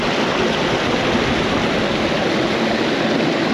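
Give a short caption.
Steady rushing of creek water tumbling over boulders in a small cascade and waterfall into a rock pool.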